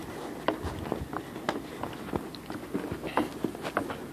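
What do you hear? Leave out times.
Footsteps knocking on a suspension bridge's deck at an irregular walking pace.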